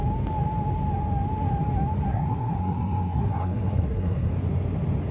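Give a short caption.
Jet airliner cabin noise during takeoff: the engines at takeoff power give a loud, steady rumble.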